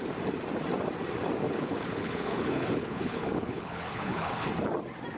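Passenger ferry's engine running steadily under way, with wind buffeting the microphone.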